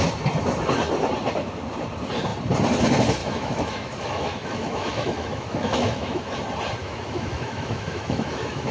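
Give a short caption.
Passenger train running at speed, heard from inside the coach by a barred window: the steady rumble and rush of wheels on the rails, broken by repeated clicks of the rail joints.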